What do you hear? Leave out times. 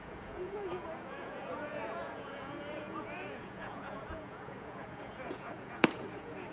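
Low ballpark crowd ambience with scattered spectator chatter and a few isolated sharp knocks.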